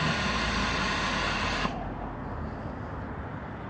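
Steam hissing hard from a vertical fire-tube steam boiler under pressure, then cutting off abruptly about two seconds in.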